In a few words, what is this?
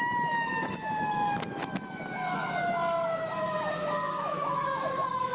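siren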